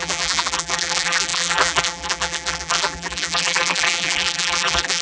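Thin clear plastic bag crinkling in irregular crackles as a photocard is handled and slipped out of it.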